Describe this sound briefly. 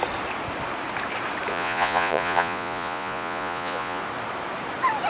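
Steady rush of river water.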